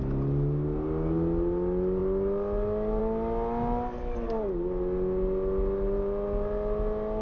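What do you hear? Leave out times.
The 2022 Toyota GR86's 2.4-litre boxer engine, heard in the cabin with its note augmented by the Active Sound Control speaker, revving up under acceleration.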